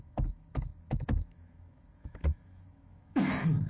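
A man coughs once, loudly, about three and a half seconds in. Before it come a few short, scattered taps on a computer keyboard as a formula is typed.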